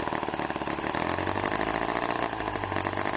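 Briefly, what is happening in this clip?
A few small metallic clicks of parts being handled.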